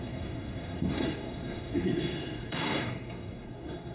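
A stainless-steel lid being set onto a metal cooking pot: a couple of light metal knocks, then a louder clank with a short ring nearly three seconds in as the lid lands.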